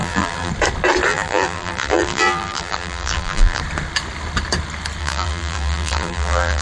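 Metal tongs clicking, clacking and scraping against a cast-iron dutch oven while boiled noodles are lifted out, with a cluster of louder clanks and a brief metallic ring between about a half and two seconds in. A steady low rumble runs underneath.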